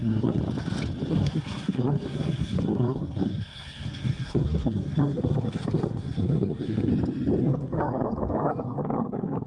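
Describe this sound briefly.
Farm tractor engine running under load as it pulls a rotary tiller through dry ground, with gusty wind buffeting the microphone.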